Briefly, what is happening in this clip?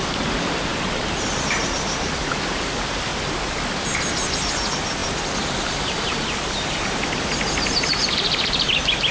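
Birds singing, with short chirps and quick trills at intervals over a steady soft hiss of outdoor background noise.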